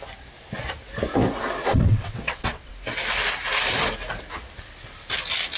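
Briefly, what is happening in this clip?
Sled parts being handled on a carpeted floor.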